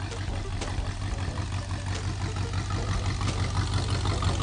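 Rat rod's engine running at low speed as the car rolls slowly toward and past, a steady low rumble that gets gradually louder as it nears.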